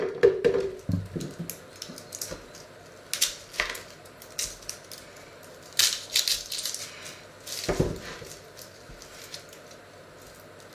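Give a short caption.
Dry onion skins crackling as onions are peeled by hand with a small knife, with sharp clicks and knocks of the knife and onions on a wooden cutting board. The sounds come in several short bursts.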